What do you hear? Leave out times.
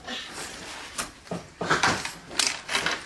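Irregular knocks, clicks and metallic clatter of a dirt bike's rear wheel, axle and chain being handled as the wheel is taken out of the swingarm.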